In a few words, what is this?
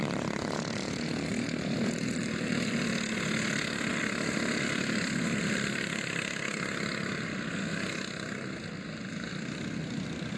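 go-kart engine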